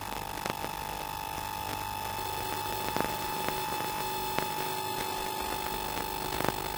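Electrical hum and a steady high whine from VHS tape playback, with scattered faint clicks; the whine stops just before the end.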